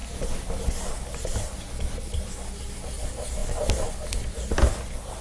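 Whiteboard eraser rubbed back and forth across a whiteboard to wipe it clean, an uneven rubbing swish with a few sharp knocks about three and a half to four and a half seconds in.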